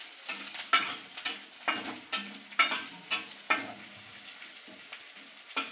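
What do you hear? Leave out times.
A flat spatula scraping and stirring chopped onions and whole spices frying in oil in a metal wok.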